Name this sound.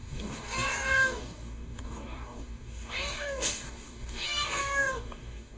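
cat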